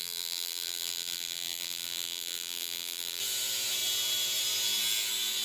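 Angle grinder with a 36-grit flap disc grinding steel off the heavy end of a lawn mower blade to balance it. The motor runs steadily under a high grinding hiss.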